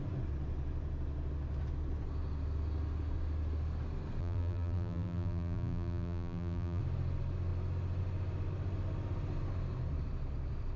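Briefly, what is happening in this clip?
Delivery truck's engine and road noise heard from inside the cab while driving.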